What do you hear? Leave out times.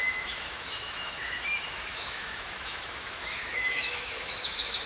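Small waterfall splashing steadily over rocks, with a songbird singing over it in spells of rapid trilled phrases.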